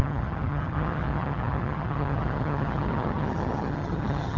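Road traffic on a multi-lane street: cars passing close by, a steady rush of tyre and engine noise.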